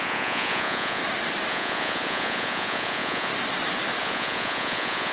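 Lake water spilling over the crest of a long overflow weir and rushing in white water down the spillway apron: a steady, loud rush of falling and churning water.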